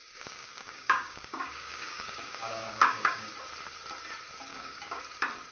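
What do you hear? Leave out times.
Cumin, dried chillies, bay leaf and ginger paste sizzling in hot oil in an open aluminium pressure cooker on a low flame, stirred with a steel spatula that scrapes and knocks against the pot. Several sharp clanks.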